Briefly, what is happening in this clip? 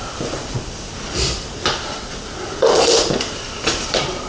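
A person moving about a quiet room: a scattered handful of brief rustles and soft knocks.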